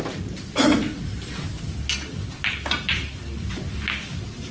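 Snooker balls clicking as they strike one another and the cushions, a few short sharp clicks with the sharpest about two and a half seconds in, over a low steady hum.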